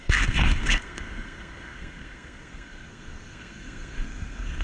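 A short, loud rustle of under a second near the start, then a steady wash of surf breaking on the beach.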